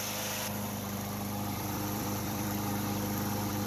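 Toro walk-behind lawn mower's single-cylinder engine running steadily just after being pull-started, freshly serviced with its carburetor cleaned.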